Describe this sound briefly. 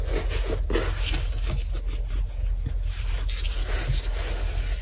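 Heavy cloth rustling and rubbing as hands fold, pinch and smooth it flat on a table, with a faint steady low hum underneath.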